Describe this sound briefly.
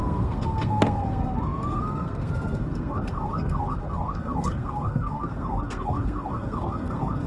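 Police car siren heard from inside the patrol car.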